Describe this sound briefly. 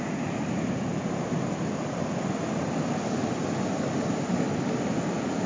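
Ocean surf breaking on a sandy beach: a steady, unbroken rushing of waves, with wind buffeting the microphone.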